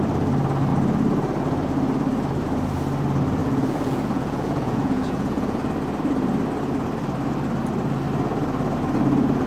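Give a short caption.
Coast Guard H-60 Jayhawk helicopter running on deck with its main rotor turning, a loud steady drone of turbines and rotor.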